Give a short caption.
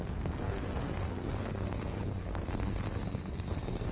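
Drone's propellers and motors buzzing steadily, heard close up from the camera on board, with a thin high whine above a low hum and wind rushing over the microphone.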